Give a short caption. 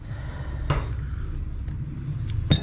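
Crockery and cutlery clinking on a table at a meal, in scattered sharp clinks.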